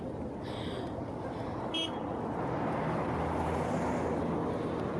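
Street traffic noise, a steady rushing that swells after about three seconds, with a short high toot about two seconds in.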